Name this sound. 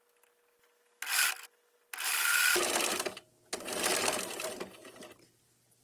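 sewing machine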